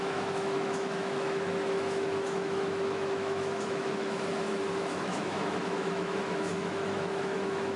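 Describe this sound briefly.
UV curing machine on a panel coating line running: its blowers and conveyor give a steady drone with one constant tone held over it.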